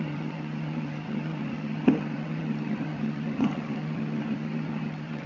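Handling noise from a tablet being worked loose from its rubber mud-flap mount: two light knocks about a second and a half apart, over a steady low hum.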